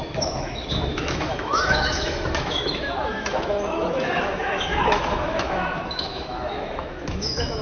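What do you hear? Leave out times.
Badminton rackets striking shuttlecocks on several courts at once, a rapid irregular run of sharp clicks, with players' voices echoing in a large sports hall.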